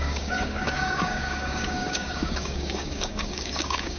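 A rooster crowing faintly: one long held crow beginning about half a second in and lasting about two seconds. Small clicks of fingers mixing rice on a plate run throughout.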